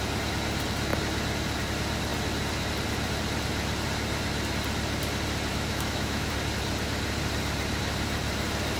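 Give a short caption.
Off-road 4x4's turbo engine idling steadily with the vehicle standing still.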